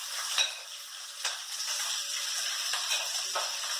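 Chopped onion and green bell pepper sizzling in hot oil in a wok, with a spoon knocking and scraping against the pan and plate a few times.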